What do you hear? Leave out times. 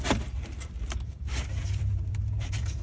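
Rubbing and scraping of a hand and arm against the plastic wheel-well liner while reaching in to the fog-light bulb.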